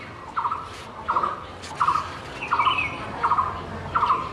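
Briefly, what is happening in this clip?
Blue-throated barbet calling.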